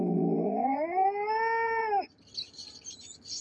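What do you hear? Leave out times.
Domestic cat caterwauling: two long yowls.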